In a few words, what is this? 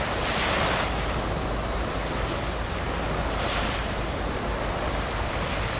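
sea waves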